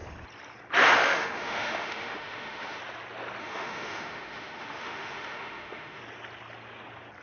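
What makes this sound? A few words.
prairie dog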